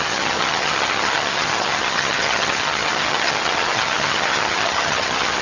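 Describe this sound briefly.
Steady rain falling, an even hiss with a few faint drop ticks scattered through it.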